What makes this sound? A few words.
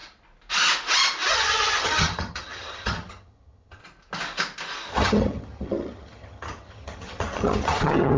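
drill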